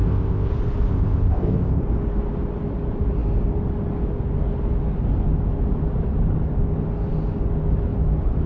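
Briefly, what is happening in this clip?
Passenger ferry under way: steady engine and machinery running with a constant hum over a low rumble, plus a few faint ticks.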